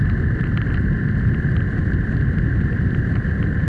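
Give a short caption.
Steady rumble of wind and road noise at a vehicle-mounted camera travelling at road speed, with a constant high hum running over it.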